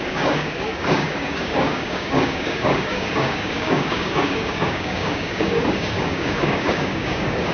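Steam locomotive pulling a train away: sharp exhaust chuffs, at first about one every two-thirds of a second and quickening, over a steady hiss of steam and the rolling of the coaches.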